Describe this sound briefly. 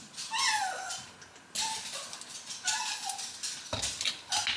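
A dog whining in short, high whimpers, about eight of them, with sharp clicks and knocks in between.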